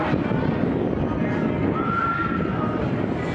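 Busy fairground din: crowd voices mixed with the steady running noise of ride machinery, with a brief high tone about one and a half seconds in.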